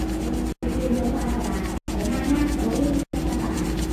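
Colored pencil rubbing back and forth on paper in quick shading strokes, with a faint voice in the background. The sound cuts out completely for a split second about every second and a quarter.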